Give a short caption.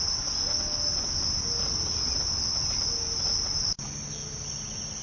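Steady chorus of insects such as crickets, a constant high-pitched drone.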